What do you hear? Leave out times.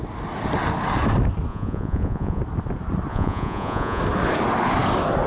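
A car passing on the highway.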